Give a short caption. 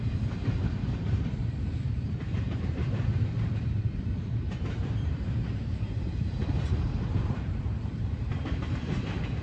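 Double-stack intermodal container train rolling past: a steady rumble of steel wheels on the rails, with the repeated clickety-clack of wheels passing over rail joints.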